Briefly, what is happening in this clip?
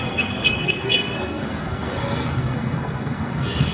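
Steady street traffic noise.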